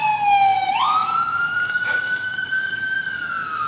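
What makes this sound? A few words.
siren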